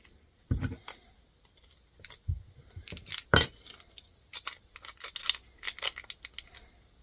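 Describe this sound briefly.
Small metal hardware being handled and set down on a work mat: scattered clinks and clicks of threaded rods, nuts and a wing nut.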